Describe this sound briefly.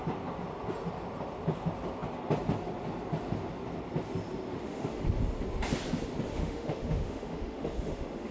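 ICF passenger coach wheels running slowly on the rails as the train brakes for a station halt, with a few sharp clicks over rail joints.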